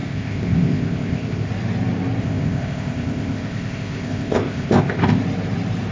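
A steady low hum throughout, and about two-thirds of the way in three quick clinks as the glass lid of a small cooking pot is handled and set back on it.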